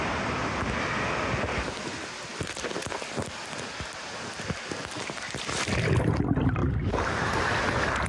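Steady rushing and splashing of the churning water in an indoor waterpark's lazy river, close to the water. About six seconds in it turns briefly muffled and heavier for a moment.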